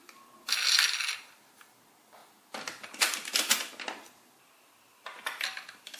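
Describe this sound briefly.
Large plastic toy building blocks clicking and clattering as they are handled and pressed together, in irregular sharp clicks and short bursts.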